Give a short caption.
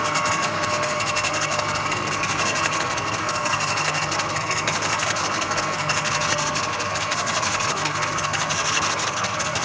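Bridgeport milling machine fly-cutting the top of a drill press table, the motor and the cutter's interrupted cut sped up eightfold into a steady, fast mechanical rattle.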